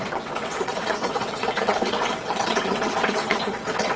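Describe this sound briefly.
Water running out of a drain valve on the house's shut-off supply line into a plastic five-gallon bucket, splashing as the bucket fills: the line is being drained.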